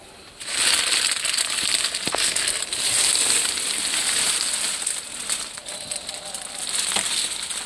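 Crinkling and rustling noise that starts about half a second in and runs on, with a few sharp clicks, the kind made by clear plastic seat wrapping being brushed.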